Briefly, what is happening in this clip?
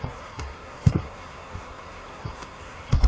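Computer keyboard being typed on: short, dull clicks in irregular clusters and single strokes, over a steady faint hiss.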